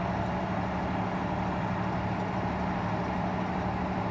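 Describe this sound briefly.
Tractor engine running and driving a SuperMix feed mixer wagon as it discharges mixed feed from its side conveyor: a steady machine rumble.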